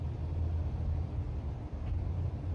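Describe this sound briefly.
Steady low rumble of distant road traffic.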